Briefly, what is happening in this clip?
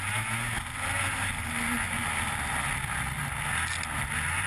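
Lynx Rave RE 600 snowmobile's two-stroke engine running hard on a trail ride, its note dipping and climbing again as the throttle is eased and reopened over the bumps.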